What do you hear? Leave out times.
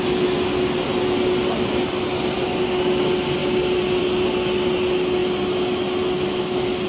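PVC profile extrusion line running.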